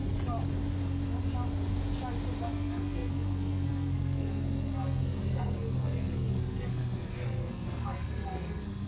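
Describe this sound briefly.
MAN 18.240 bus's diesel engine heard from inside the saloon while driving.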